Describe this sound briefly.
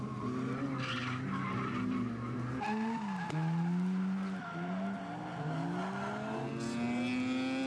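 Drift cars sliding: engines revving hard, their pitch rising and falling again and again with throttle and clutch, over the squeal of tyres breaking traction.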